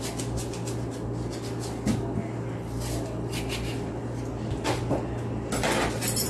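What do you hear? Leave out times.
Kitchen knife and dishes clinking at a stainless-steel sink while fruit is peeled and cut.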